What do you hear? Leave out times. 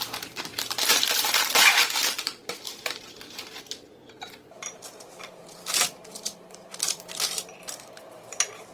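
Plastic Oreo packaging and its tray crinkling and rustling in several loud spells, between many small clicks and taps of Oreo cookies being handled, twisted apart and set down on a plate.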